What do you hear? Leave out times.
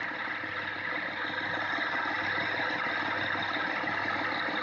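Wood lathe running while a hand-held turning chisel cuts a spinning wooden cylinder: a steady mechanical drone mixed with the rasp of the tool on the wood.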